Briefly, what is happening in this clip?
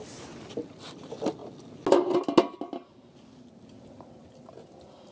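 Water poured off a metal pot of boiled conch shells.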